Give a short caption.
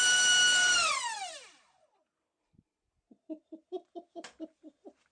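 Dr Mad Thrust 2870 3000kv inrunner brushless motor on 5S with a 4.5x4.5 propeller at full throttle, pulling over 90 amps.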